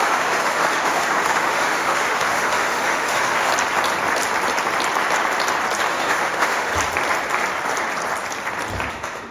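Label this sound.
audience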